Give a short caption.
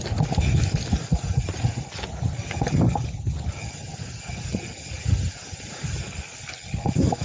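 Mountain bike rolling down a dirt trail.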